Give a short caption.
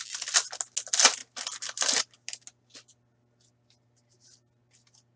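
Foil wrapper of a hockey card pack being torn open and crinkled by hand.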